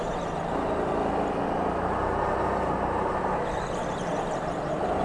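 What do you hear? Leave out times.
Onboard sound of an indoor kart's motor under way, its pitch rising and falling several times as the kart speeds up along the straights and slows for the corners.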